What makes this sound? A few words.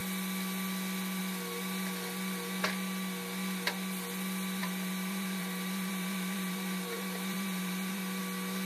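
sawmill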